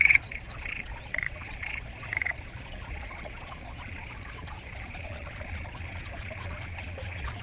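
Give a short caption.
A chorus of frogs in flooded rice paddies, which the recordist takes to be mostly black-spotted pond frogs, calling in rapid pulses.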